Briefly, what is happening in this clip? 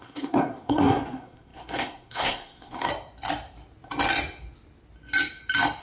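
A small tool clicking and tapping lightly against a painted glass bottle as gold paste is dabbed on.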